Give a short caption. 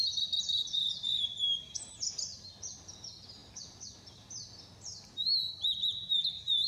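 Male blue-and-white flycatcher singing.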